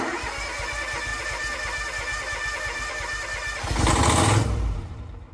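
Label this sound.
mower engine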